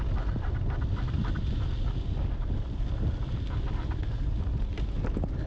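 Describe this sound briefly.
Wind buffeting the microphone and trail rumble from a mountain bike being ridden.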